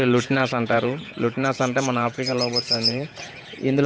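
A man talking, with a small cage bird giving a quick run of about six high chirps about two and a half seconds in.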